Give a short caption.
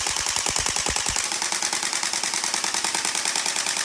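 LCT AK-pattern electric airsoft rifle with electric blowback, firing continuously on full auto: a fast, even rattle of the gearbox cycling and the bolt snapping back with each shot.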